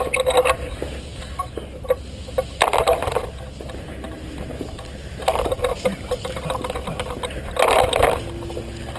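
Rustling and scraping of a person crawling prone over dry sand and leaves, in four short bursts as the body and gear shift forward.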